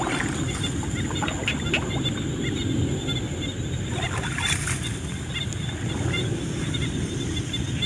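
Marsh ambience: a steady low rumble with a faint, fast high-pitched chirping chorus and a few soft clicks.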